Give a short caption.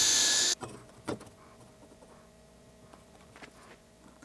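Cordless drill boring holes through a melamine-faced chipboard block in short bursts.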